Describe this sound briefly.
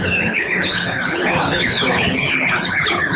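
Many caged white-rumped shamas (murai batu) singing at once: a dense, unbroken tangle of overlapping whistles, chirps and quick pitch glides.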